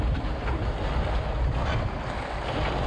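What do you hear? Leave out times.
Steady low rumble of wind buffeting the microphone, with scattered clicks and knocks throughout.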